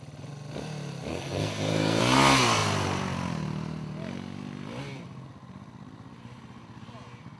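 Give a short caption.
Off-road trail motorcycles riding past on a dirt track.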